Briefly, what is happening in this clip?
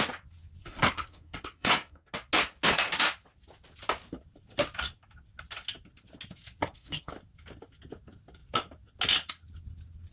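Irregular metallic clicks, knocks and clatter of hand tools and parts being handled during engine reassembly.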